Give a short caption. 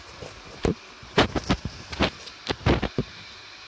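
Handling noise from the recording phone being picked up and repositioned.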